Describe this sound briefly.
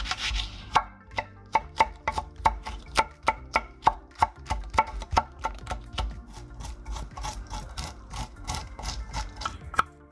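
Kitchen knife chopping vegetables on a wooden cutting board.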